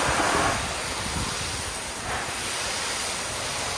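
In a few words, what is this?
water spray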